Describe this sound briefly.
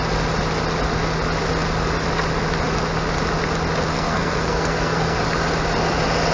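Jeep driving on a wet highway in the rain, heard from inside the cab: a steady engine hum under a continuous hiss of tyres on wet road and rain.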